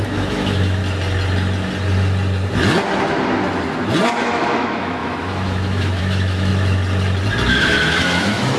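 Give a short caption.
A sports car engine running and revving hard.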